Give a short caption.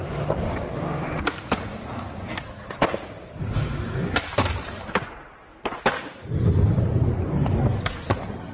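Skateboard wheels rolling on smooth concrete with a steady rumble, broken by sharp clacks of the board popping off and landing tricks on a ledge, about nine in all.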